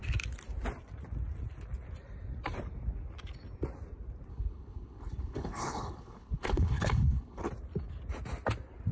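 Axe striking a log stood on a chopping stump to split it. There are several sharp wooden knocks, about five in all, and the loudest is a close pair about six seconds in.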